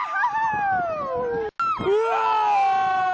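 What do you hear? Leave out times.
Riders screaming on a swinging pirate ship ride, with several voices overlapping in long held screams that slide down in pitch as the ship swings.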